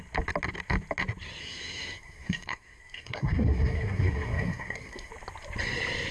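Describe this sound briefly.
Underwater sound of a diver breathing from a regulator.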